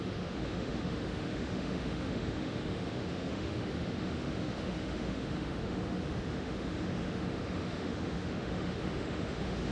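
Steady, even rushing noise on the launch-pad microphone feed, unchanging throughout.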